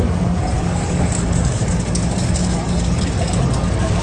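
Street crowd chatter over a steady low rumble, with no clear words.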